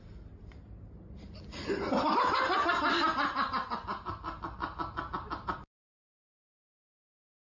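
A person laughing in a quick run of repeated chuckles that slide down in pitch. It starts about two seconds in and cuts off suddenly near the end.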